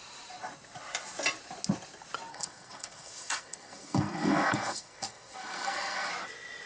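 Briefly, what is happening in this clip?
A vintage Knapp Monarch Redi-Baker chrome toaster oven and its metal baking pan being handled: irregular metal clinks and clacks mixed with short scrapes.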